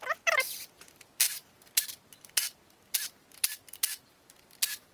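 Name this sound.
cordless driver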